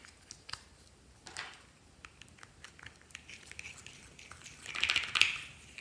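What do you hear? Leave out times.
Handling noises over a tray of slime: small plastic clicks and taps and scratchy scraping, in scattered bursts.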